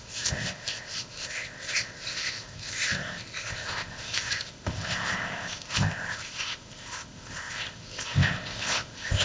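A child's manual toothbrush scrubbing teeth: quiet, short, irregular brushing strokes, one after another.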